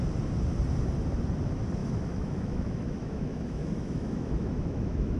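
Ocean surf and wind blowing across the microphone, a steady deep rush.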